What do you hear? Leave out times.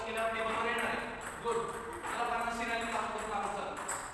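Table tennis balls in rallies at two tables, clicking quickly and irregularly off the paddles and table tops.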